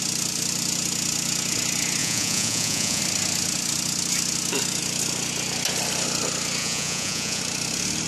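A Saturn Ion's four-cylinder engine idling steadily, heard from inside the cabin, then revved briefly near the end to about 1,900 rpm. There is a single sharp click about five and a half seconds in.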